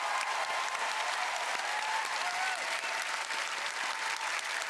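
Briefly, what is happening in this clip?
Large studio audience applauding, dense steady clapping with a few scattered cheers and whoops.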